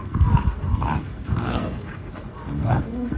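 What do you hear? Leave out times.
Puppies play-fighting, making low vocal noises in irregular short bursts.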